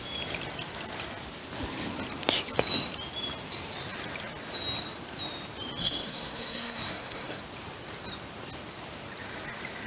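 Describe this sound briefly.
Shallow woodland creek trickling.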